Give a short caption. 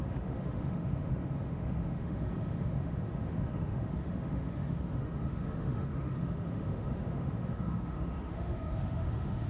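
Helicopter in flight heard from inside the cabin.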